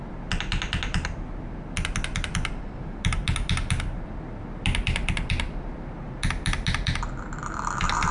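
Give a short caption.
Typing on a mechanical keyboard with lubed C3 Banana Split linear switches, a PVD brass plate, ePBT keycaps and an acrylic case.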